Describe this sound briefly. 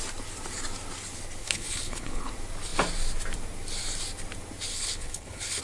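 Threaded-rod bearing press being tightened by hand on a bike suspension rocker link to press out a bearing: quiet scraping and rubbing from the turning threads and tool.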